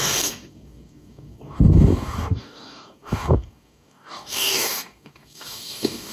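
A man blowing short puffs of breath over hot dumplings to cool them. One puff about one and a half seconds in is louder, with a low rumble.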